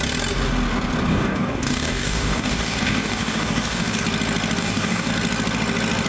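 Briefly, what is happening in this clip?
Minneapolis-Moline R tractor's four-cylinder engine running slowly and steadily while the tractor is edged onto a trailer.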